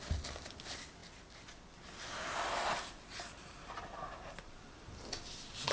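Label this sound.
food wrapper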